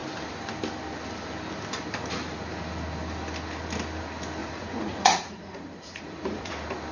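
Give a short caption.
Plastic dialysis bloodline tubing and connectors being handled and pressed into the clips and holders of a hemodialysis machine: scattered light clicks and rattles.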